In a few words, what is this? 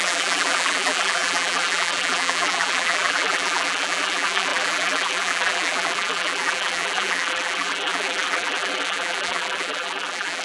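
stream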